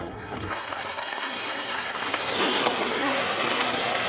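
Toyota Alphard driving over rough, broken asphalt: steady road and tyre noise, with an engine tone coming in about two and a half seconds in and dropping away near the end.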